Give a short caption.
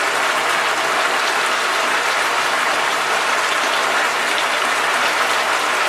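Mixed vegetable curry sizzling steadily in a pan on high heat as its remaining gravy cooks down.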